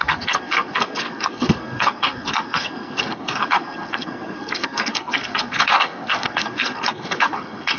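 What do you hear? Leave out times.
Kitchen knife chopping tomatoes on a wooden cutting board.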